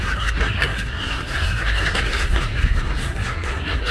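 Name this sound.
gull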